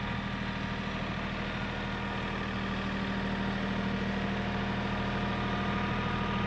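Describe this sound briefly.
Compact tractor engine running steadily while the tractor carries a load of boards on its front loader forks.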